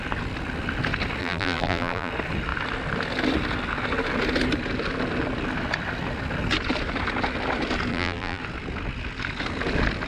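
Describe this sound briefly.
Mountain bike riding down a loose, rocky trail: a steady rush of tyre noise over gravel and stones.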